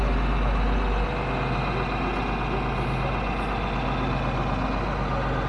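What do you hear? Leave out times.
Farm tractor engine idling steadily behind its rear-mounted tine weeder.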